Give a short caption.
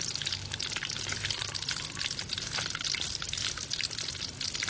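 Breaded baby duck eggs (balut) deep-frying in hot oil.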